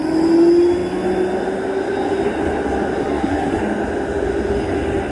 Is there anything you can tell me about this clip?
Sound effects > Vehicles
tram sunny 08
motor, sunny, tram